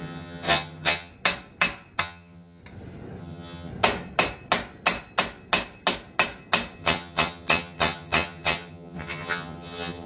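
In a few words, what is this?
hammer and anvil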